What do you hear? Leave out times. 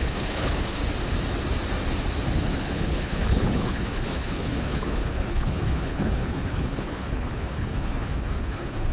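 Aharbal waterfall on the Vishav River: a strong steady rush of falling and churning water, with a few brief knocks scattered through.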